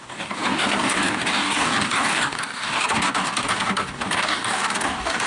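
Footsteps crunching through crusty snow, with a plastic sled scraping along the snow: a steady run of crackling and crunching.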